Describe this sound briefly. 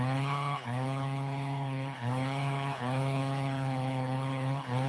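Large two-stroke chainsaw cutting through wood at full throttle.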